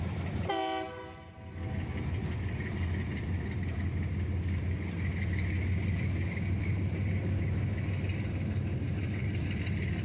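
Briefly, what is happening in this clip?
Diesel locomotive engine running steadily as it moves a string of gondola cars slowly past, with the cars rolling on the rails.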